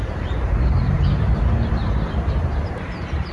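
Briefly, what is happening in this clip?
Small birds chirping faintly and intermittently in the open air, over a low rumble of wind on the microphone.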